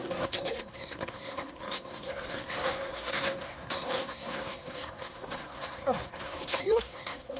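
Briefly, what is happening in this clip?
Sneakers stepping, scuffing and planting on crusty frozen-lake ice, making a rapid, irregular string of sharp clicks and crunches.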